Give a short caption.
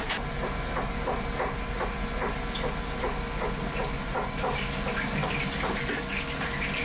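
Busy restaurant kitchen at work: a steady machine hum and rushing water.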